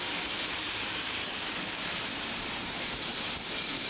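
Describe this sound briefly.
Departing passenger train hauled by an ET22 electric locomotive, its coaches rolling past with wheels clacking over the rail joints.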